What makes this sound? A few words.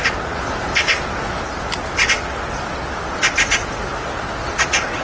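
bird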